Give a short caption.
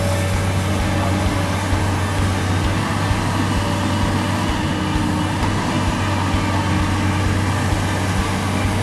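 Komatsu PC200 hydraulic excavator's six-cylinder diesel engine running steadily with a deep, even hum as the machine digs and lifts soil.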